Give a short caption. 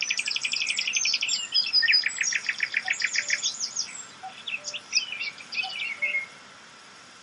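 A chorus of songbirds.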